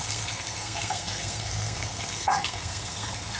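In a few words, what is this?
frying onions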